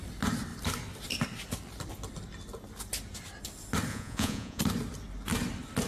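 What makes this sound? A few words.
basketball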